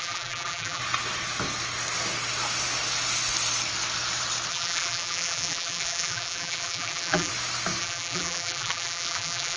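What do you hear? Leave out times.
Tilapia fillets sizzling as they pan-fry in butter in a skillet.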